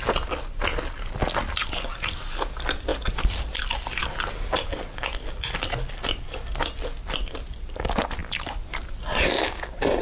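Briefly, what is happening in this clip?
Breaded deep-fried cutlet being bitten and chewed: a continuous run of crisp crunching.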